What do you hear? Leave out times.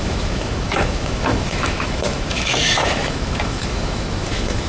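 A few sharp clicks and a short metal scrape as the small draft door on the front of a shichirin charcoal grill is slid shut, cutting off air to the coals.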